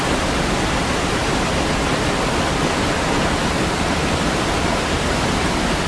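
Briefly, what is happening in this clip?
Mountain waterfall rushing steadily, an even, unbroken wash of falling-water noise.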